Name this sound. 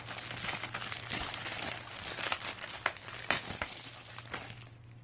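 plastic wrap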